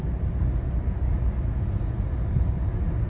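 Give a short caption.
Steady low road and engine rumble of a car driving, heard inside the cabin.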